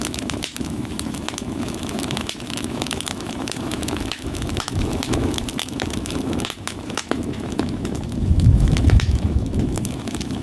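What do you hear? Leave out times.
A fire of burning paper in a metal fire pit, crackling with irregular sharp pops and snaps over a steady low rush of flame.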